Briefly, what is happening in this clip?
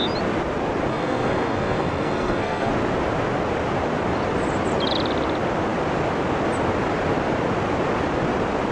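Waterfall water rushing over rock ledges as a steady, loud noise.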